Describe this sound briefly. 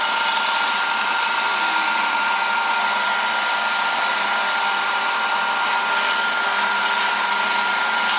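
Bandsaw running and cutting through aluminum angle stock: a steady whine from the machine with the blade scraping through the metal.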